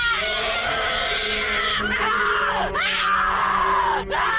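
Loud, high-pitched screaming in long drawn-out shrieks, each sliding in pitch as it ends, breaking off and starting again three times.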